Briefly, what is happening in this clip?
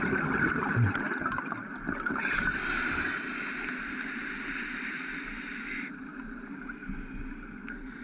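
Scuba diver breathing underwater through a regulator.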